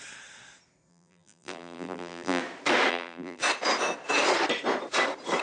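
Lengths of square steel tube set down and shuffled against each other on a steel welding table: a quick, irregular run of clanks and knocks that starts about one and a half seconds in, after a brief hiss and a moment of silence.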